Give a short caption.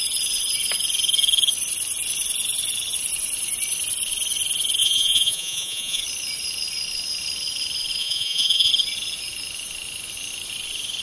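Insects calling.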